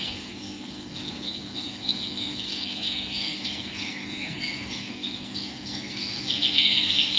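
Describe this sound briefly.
Outdoor countryside ambience: a steady high-pitched insect drone, with spells of chirping from insects and birds coming and going.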